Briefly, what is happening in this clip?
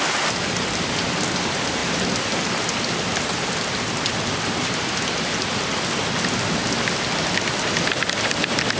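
Thunder rumbling in several rolling swells.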